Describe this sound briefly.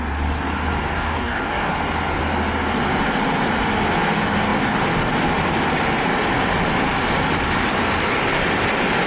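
Class 150 Sprinter diesel multiple unit pulling out under power.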